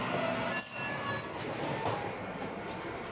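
Steady hum inside a railway passenger coach. About half a second in there are two short high-pitched squeals, and a sharp click comes a moment later.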